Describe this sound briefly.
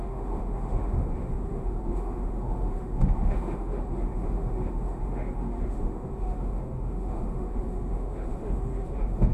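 Steady in-cabin road and engine rumble of a car driving through city streets, picked up by a dashcam, with a few brief thumps along the way.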